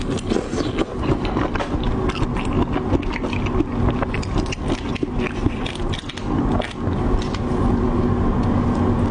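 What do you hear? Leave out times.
Shells of raw marinated red shrimp crackling and squelching wetly as gloved hands pull them apart and peel them, a dense run of irregular clicks and crackles.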